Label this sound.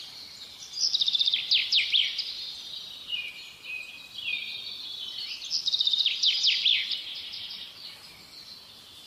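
bird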